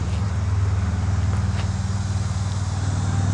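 A steady low machine hum, like a motor running, holding an even pitch, with a few faint clicks over it.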